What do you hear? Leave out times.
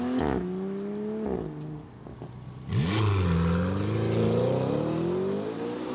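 McLaren 720S twin-turbo V8 launching hard and accelerating away, its note climbing and dropping at two quick upshifts before fading into the distance.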